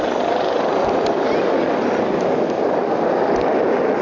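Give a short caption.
Police helicopter flying low overhead, its rotors and engine making a loud, steady drone.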